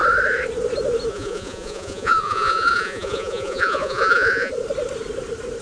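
Black grouse cocks lekking: a continuous bubbling rookooing chorus, with three loud hissing 'tshu-wheesh' calls: at the start, about two seconds in, and about three and a half seconds in.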